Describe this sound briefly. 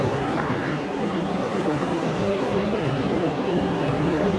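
Electric RC racing cars running on an indoor track.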